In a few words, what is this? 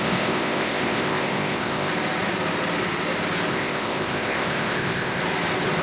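engine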